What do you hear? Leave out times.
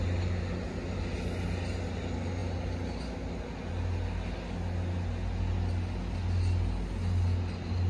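Commuter rail diesel locomotive running with a loud, steady low drone as it moves a train of bilevel coaches slowly through the yard.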